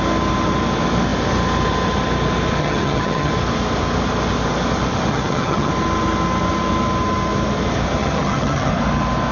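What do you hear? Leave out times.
Quincy 50 hp rotary screw air compressor running.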